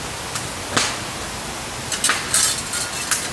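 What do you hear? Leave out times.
Wood campfire crackling.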